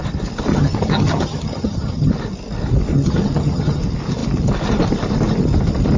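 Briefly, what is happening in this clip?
Mountain bike clattering and rattling over a rough, rocky trail descent, with many quick knocks over a continuous low rumble.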